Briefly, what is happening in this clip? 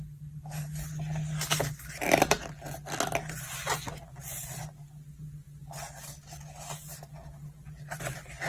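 Packaging being handled and torn open by hand: irregular rustling and crinkling with a few sharper crackles, over a faint steady low hum.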